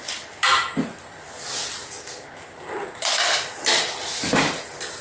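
Sharp plastic clicks and knocks from the parts of a portable embroidery machine being handled and fitted together: a click under a second in and another just after, a short scrape around three seconds in, then two more knocks.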